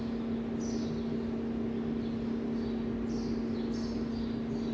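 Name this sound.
bird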